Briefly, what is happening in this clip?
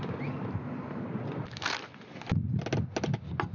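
Steady low outdoor rumble.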